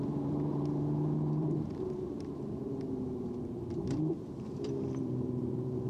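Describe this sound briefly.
Mercedes-AMG C43's twin-turbo V6 heard from inside the cabin, running steadily as the car slows for a corner.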